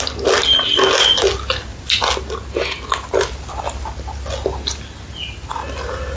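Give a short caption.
Close-miked crunching and chewing of crisp tortilla corn chips dipped in cheese sauce: runs of sharp crackling crunches.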